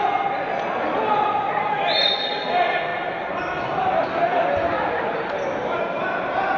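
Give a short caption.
Indoor handball play: the ball bouncing on the wooden court, short shoe squeaks, and players' and spectators' voices echoing in a large hall.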